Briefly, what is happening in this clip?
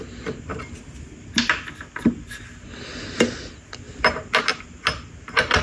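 A dozen or so light, irregular metallic clicks and taps as a chainsaw scrench is fitted onto and worked around the bar nuts of a chainsaw's side cover.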